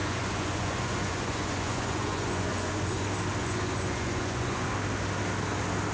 Recorded outside my window with my new Zoom IQ7 with IPhone SE2020. Bells of the Benedictine Abbey a few blocks away ring, then bells from another church join in. A few seconds after they stop you can hear some sort of mobile machinery approaching in the distance, and cars going by in the distance.
Atchison, bells, bird, blue-jay, church-bells, field-recording, small-town